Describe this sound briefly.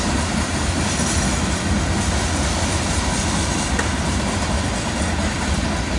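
BNSF manifest freight train's cars rolling slowly past, their wheels on the rails making a steady low rumble.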